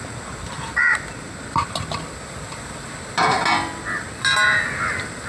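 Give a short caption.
Crows cawing several times, with a couple of light clicks as an aluminium pot lid is lifted off and set down.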